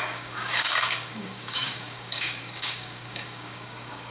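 Dishes, a glass and cutlery being handled and set down on a granite countertop: about half a dozen sharp clinks and knocks in the first three seconds.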